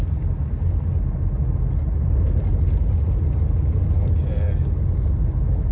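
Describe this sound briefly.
A car driving on a wet road, heard from inside the cabin: a steady low rumble of road and engine noise.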